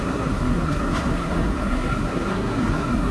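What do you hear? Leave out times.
Steady low background rumble with a thin, even hum above it and no distinct events.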